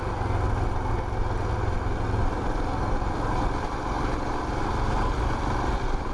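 Royal Enfield Himalayan's single-cylinder engine running steadily while the motorcycle is ridden at road speed, mixed with a steady rush of wind on the microphone.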